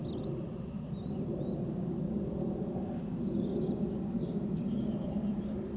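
Open-country ambience: a steady low rumble, with faint bird chirps scattered throughout. A low hum swells near the end.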